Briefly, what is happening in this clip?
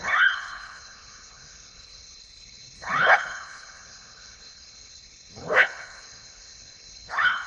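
Side-striped jackal giving yelping barks.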